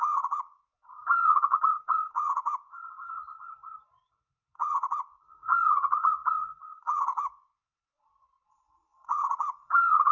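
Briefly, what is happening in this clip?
Local zebra dove (perkutut) cooing.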